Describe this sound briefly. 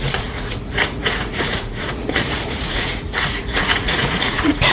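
Granulated sugar and cinnamon being stirred in a plastic bowl with a small whisk: a soft, irregular gritty scratching and rustling with light ticks.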